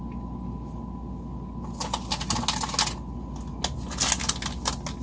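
Close-up chewing of a buttery powdered-sugar shortbread cookie, heard as irregular runs of quick wet mouth clicks and smacks that start about two seconds in.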